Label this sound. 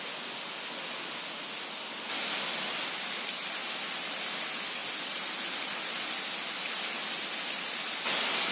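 waterfall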